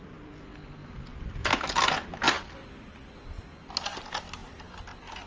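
Hard plastic toy buses clicking and clattering as they are handled and set down, with a cluster of knocks about two seconds in and lighter clicks around four seconds in.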